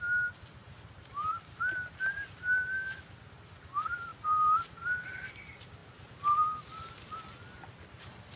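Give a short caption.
A bird singing.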